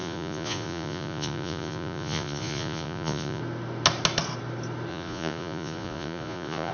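Spoon stirring vegetables in a nonstick frying pan: light scrapes and clicks against the pan, with a couple of sharper knocks a little after three and a half seconds in, over a steady low hum.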